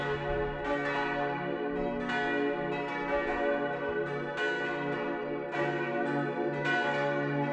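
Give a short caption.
Full peal of a parish church's swinging bronze bells ringing together, their strokes overlapping continuously.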